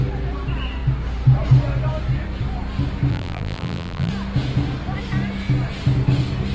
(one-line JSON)
{"title": "Lixin Rd., Yilan City 中正里 - Festival", "date": "2014-07-26 20:33:00", "description": "Road corner, Festival, Traffic Sound\nSony PCM D50+ Soundman OKM II", "latitude": "24.76", "longitude": "121.75", "altitude": "18", "timezone": "Asia/Taipei"}